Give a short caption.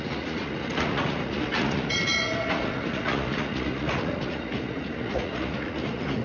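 Empty narrow-gauge ballast hopper wagons rolling past, their wheels clacking over the rail joints in an uneven run of clicks over a steady rumble.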